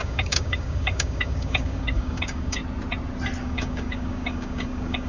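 Idling truck engine heard from inside the cab as a steady low rumble with a faint hum, under a light, rapid ticking of about four ticks a second.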